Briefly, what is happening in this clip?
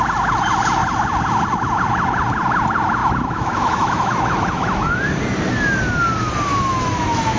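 Fire engine's diesel engine growing louder as the truck pulls out.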